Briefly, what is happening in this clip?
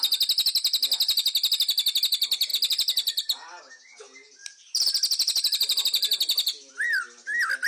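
White-rumped shama (murai batu) singing: sweeping whistled phrases.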